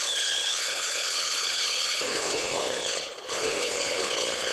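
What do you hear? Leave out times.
Cordless reciprocating saw running as its blade cuts into the bark and wood of a tree trunk.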